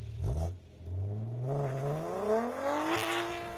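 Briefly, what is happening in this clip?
BMW B58 turbocharged 3.0-litre inline-six heard at its exhaust tips.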